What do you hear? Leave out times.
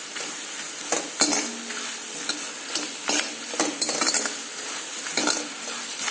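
Onion, coconut and spices sizzling in hot oil in a hammered metal kadhai, with turmeric and asafoetida just added for the masala tempering. A steel ladle stirs through it, scraping and knocking against the pan many times at an uneven pace.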